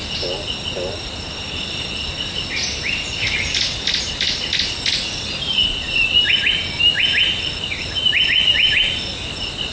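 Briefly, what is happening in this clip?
Tropical forest ambience: a steady high insect drone with chirping insects, broken by clusters of rapid, sharp bird calls.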